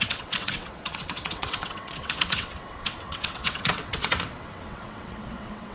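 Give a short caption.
Typing on a computer keyboard.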